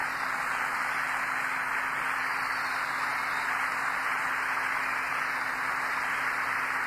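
Large audience applauding steadily, a dense even wash of clapping, on an old recording with a faint steady hum.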